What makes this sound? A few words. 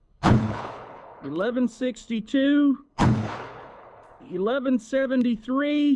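pistol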